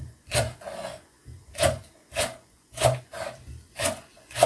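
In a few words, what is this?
knife chopping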